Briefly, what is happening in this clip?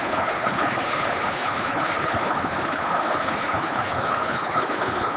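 Shallow jungle stream rushing steadily over rocks as a continuous hiss of water.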